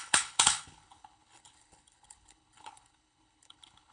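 Yellow plastic toy excavator handled by hand: a quick run of sharp plastic clicks and clacks in the first second as its arm is swung round, then only faint small ticks.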